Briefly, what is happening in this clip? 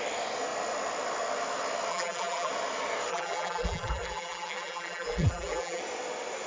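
Hair dryer with a nozzle running steadily, blowing a strong air stream.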